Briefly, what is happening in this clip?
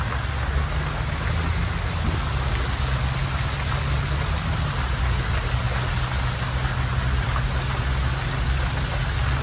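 Steady rushing and splashing of a small waterfall spilling down a stone wall into a lily pond, with a low rumble underneath.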